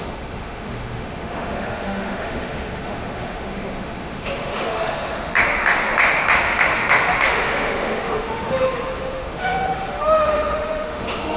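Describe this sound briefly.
Indistinct chatter of men's voices in a gym.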